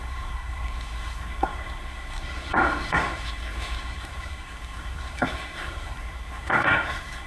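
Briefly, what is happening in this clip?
Hydraulic valve lifters from a VW 1.4 BCA engine being picked up and set down on a paper-covered workbench.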